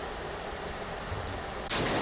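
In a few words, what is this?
pistol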